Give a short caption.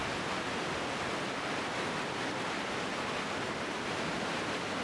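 A mountain river in monsoon flood, its muddy, turbulent torrent rushing past in a loud, steady wash of water noise.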